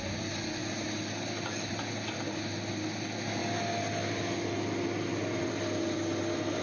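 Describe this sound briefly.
Hitachi hydraulic excavator's diesel engine running steadily as it digs.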